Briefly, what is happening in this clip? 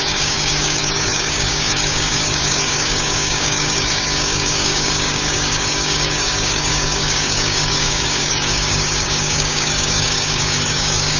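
Steady hiss with a low hum and no sound of the scene: the noise of an empty soundtrack on archive film that was never recorded with sound.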